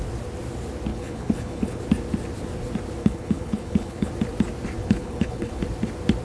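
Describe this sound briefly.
Apple Pencil tip tapping and flicking across an iPad Pro's matte screen protector in short hair strokes.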